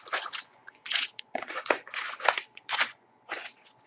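Foil trading-card packs crinkling and scraping against a cardboard box as they are pulled out one after another, in a quick irregular string of short rustles that dies away shortly before the end.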